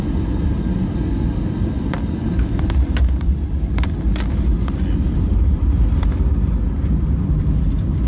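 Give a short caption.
Jet airliner cabin noise at a window seat over the engine.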